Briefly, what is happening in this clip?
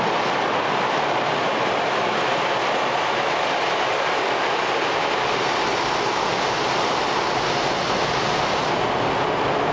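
Automatic car wash equipment working over the car, heard from inside the cabin as a loud, steady rushing and rumbling noise.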